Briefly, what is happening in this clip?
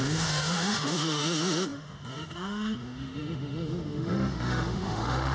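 Motocross dirt bike engines revving on the track, the pitch rising and falling as the throttle is worked.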